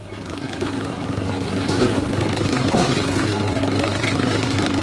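Small motorboat's engine running steadily, heard from aboard with a low hum under a wash of hull and water noise; it swells in over the first two seconds. A couple of light knocks come about two and three seconds in.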